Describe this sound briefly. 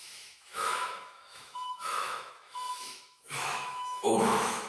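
A man breathing hard through strain: about eight sharp, noisy exhalations and gasps.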